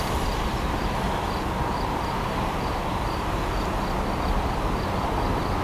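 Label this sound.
insect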